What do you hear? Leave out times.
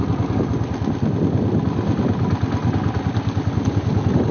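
A two-wheeler's small engine running steadily while riding along a rough road, with wind and road noise.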